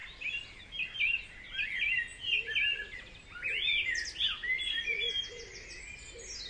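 Birds chirping, a run of quick repeated chirps with other calls overlapping.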